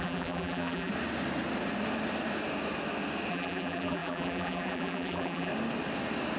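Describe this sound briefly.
Amphibious pontoon excavator's diesel engine running steadily while the boom works in the water: a constant low hum under an even, broad rumble.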